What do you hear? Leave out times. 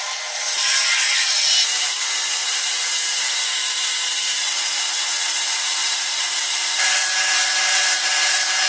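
Wood lathe spinning a wooden blank while a turning chisel cuts it, throwing shavings.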